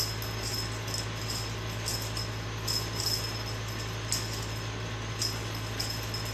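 Small bell or rattle on a cat-wand toy's feathered lure jingling in short, irregular shakes as the lure is flicked and dragged about, over a steady low hum.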